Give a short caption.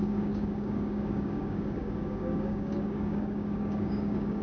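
Interior of an X10 electric commuter train.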